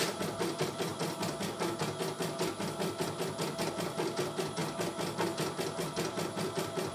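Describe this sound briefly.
CNY E900 computerized embroidery machine stitching out a design: a fast, even needle rhythm as the embroidery arm moves the hoop, with a few sharp clicks along the way.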